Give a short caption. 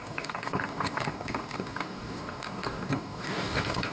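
Scattered light plastic clicks and taps from handling a micro-USB power cable and strings of plastic pixel nodes while plugging power into a Raspberry Pi, irregular and with no steady rhythm.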